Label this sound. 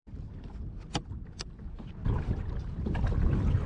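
wind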